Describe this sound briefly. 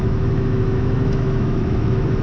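Truck's diesel engine running steadily as the truck drives, its pitch shifting slowly with the road.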